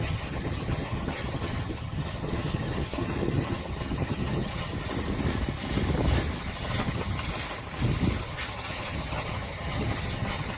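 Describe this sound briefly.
Metal wire shopping cart rolling over rough asphalt, its wheels and basket rattling steadily.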